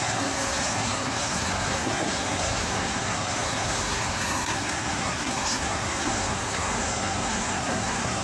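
Engine of a heavy vehicle running steadily, with a few sharp knocks near the middle.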